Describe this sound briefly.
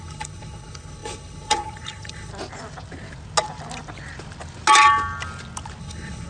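Large metal spoon clinking against a steel serving tray while mixing broth-soaked flatbread pieces.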